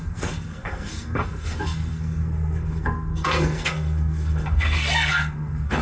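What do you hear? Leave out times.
Metal gym equipment being handled: a run of light clicks and knocks with several sharper metallic clanks, one ringing briefly, over a steady low hum.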